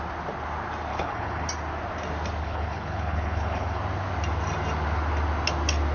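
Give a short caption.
Graphite mold parts and clamps clicking and clinking against each other and against metal tongs as the clamps are pulled off and the two mold halves taken apart.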